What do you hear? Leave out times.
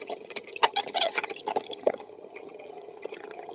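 Handling sounds of painting a room: scattered scrapes, taps and clicks of brush and roller work on the walls, over a steady faint hum.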